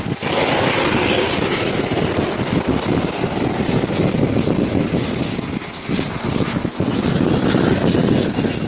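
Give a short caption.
T-45 Goshawk jet trainer's Adour turbofan engine running: a steady high-pitched turbine whine over a rushing rumble.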